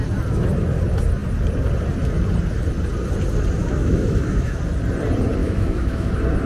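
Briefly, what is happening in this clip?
A steady, irregularly flickering low rumble, with faint voices in the background.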